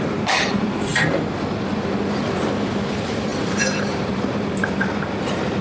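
Steady kitchen background noise with a low hum underneath. Two short hissing noises come about half a second and a second in, and a few faint ticks follow later.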